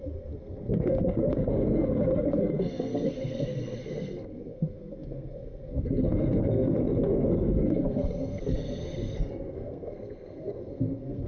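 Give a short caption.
Scuba diver breathing through a regulator underwater.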